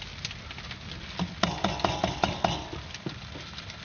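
Rain pattering steadily on a small sailboat's cabin, with a quick run of about seven sharp taps or knocks in the middle and one more shortly after.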